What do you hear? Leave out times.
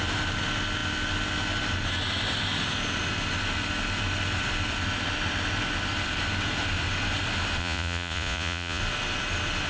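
2008 Honda CBR600RR inline-four engine holding a steady pitch at highway cruising speed under heavy wind rush.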